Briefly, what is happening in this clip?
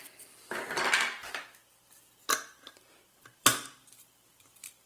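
A Mugen CF-48 center cap being pressed into and worked out of an alloy wheel's center bore by hand.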